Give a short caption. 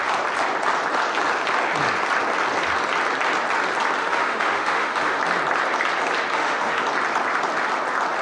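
Members of a legislative assembly applauding, many of them standing.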